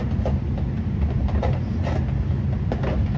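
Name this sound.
plastic packaging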